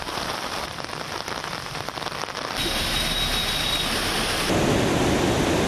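Heavy rain falling steadily. About two and a half seconds in it gives way to a bus's wheels pushing through floodwater on a road, with a faint steady whine. About four and a half seconds in comes the louder rush of water pouring over a flooded lake's overflow weir.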